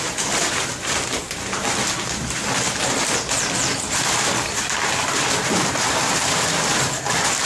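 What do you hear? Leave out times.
Dry cement powder pouring and sliding out of a paper cement sack onto a heap of sand, with the sack rustling and flapping as it is shaken empty.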